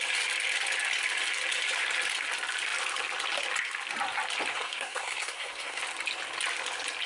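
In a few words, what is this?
frying eggs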